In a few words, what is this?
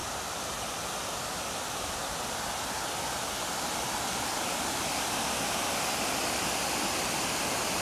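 waterfall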